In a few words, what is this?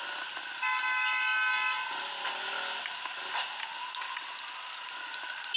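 car horn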